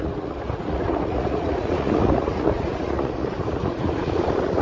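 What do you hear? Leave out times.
A vehicle's engine and road noise while riding along, with wind buffeting the microphone.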